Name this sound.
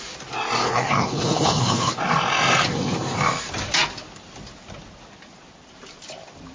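raccoon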